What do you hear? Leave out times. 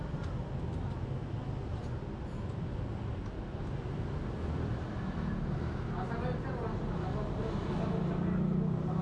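Indistinct voices over a steady low rumble of road traffic.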